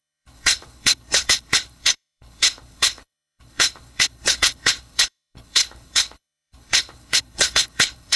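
Sharp percussive hits, like claps or slaps, in quick rhythmic clusters separated by short silences. Near the end a high-pitched voice comes in, singing.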